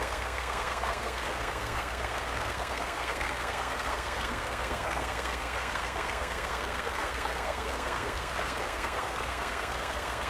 Rohrbruchpark, Berlin - river Wuhle flow
river Wuhle, walking upstream
(SD702, SL502 ORTF)
Berlin, Germany, 9 March 2018